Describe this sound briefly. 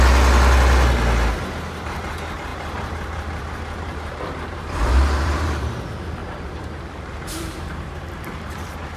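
Medium-duty truck carrying a tree spade, its diesel engine running steadily with a held whine, broken by several sharp clanks.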